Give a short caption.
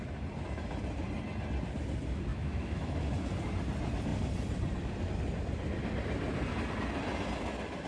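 Freight train cars rolling past, steel wheels clicking over the rail joints under a continuous rumble that swells and fades.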